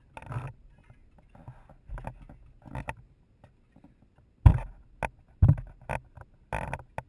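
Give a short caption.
Handheld camera being picked up and carried: handling rustle, footsteps and knocks on the microphone, irregular throughout.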